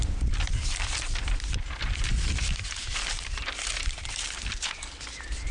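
Irregular rustling, crackling and bumping close to the microphone over a low rumble, as someone moves and handles things right beside the camera.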